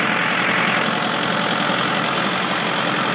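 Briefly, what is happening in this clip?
Ford 1910 tractor's three-cylinder diesel engine running steadily, its speed and loudness holding even.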